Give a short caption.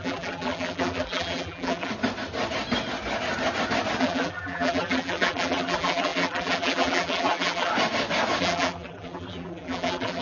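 A spoon scraping raw fish flesh off the skin on a plastic cutting board: quick, repeated rasping strokes with a few short pauses.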